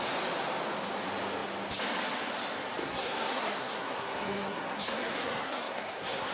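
Pressed-steel transformer radiator production line running, a dense steady machine noise broken by a sharp clank every second or two. Several of the clanks are followed by a hiss that fades away.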